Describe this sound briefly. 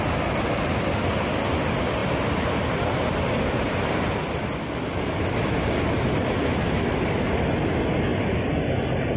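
Steady rush of water pouring over a dam's stepped concrete weir and churning into the pool below.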